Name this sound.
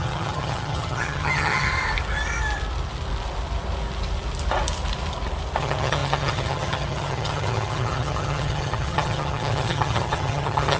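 rooster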